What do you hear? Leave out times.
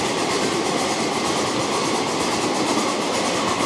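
Ride-on live-steam miniature train running on a climb.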